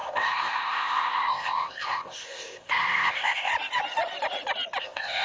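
A man laughing hard in long, high-pitched held cries, with a short break about halfway through and choppier bursts of laughter after it.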